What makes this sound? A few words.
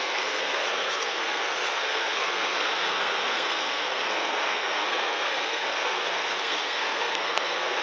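waterfall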